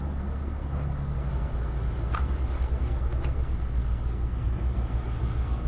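Wind buffeting the microphone: a steady low rumble that flutters, with a brief rustle right at the start and a few faint ticks.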